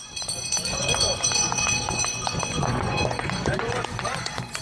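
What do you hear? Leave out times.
Mountain bikes riding past close by on a grass trail: tyres on the ground with many short clicks and rattles.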